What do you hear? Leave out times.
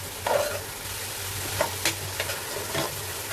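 Minced onions and garlic sizzling in hot oil in a metal pot as a metal spoon stirs them, with frequent scrapes and clinks of the spoon against the pot. The onions are being sautéed until tender and translucent.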